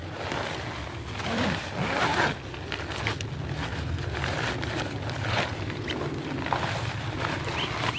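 Close rustling and scraping handling noise with short zip-like rasps, over a steady low rumble.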